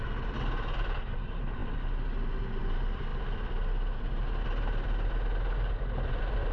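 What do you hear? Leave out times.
Rental kart's 13 hp single-cylinder four-stroke engine running at a steady pitch, heard from an onboard camera under heavy wind rumble.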